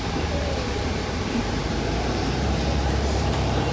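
Cabin noise aboard a New Flyer Xcelsior XDE40 diesel-electric hybrid bus: a steady low drone from the drivetrain and road, growing a little louder about two and a half seconds in.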